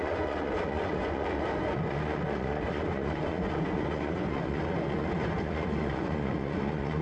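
Film soundtrack played loud through cinema speakers: a dense, steady low rumble with held tones over it.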